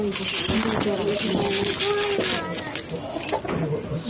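A dove cooing: low, drawn-out coos.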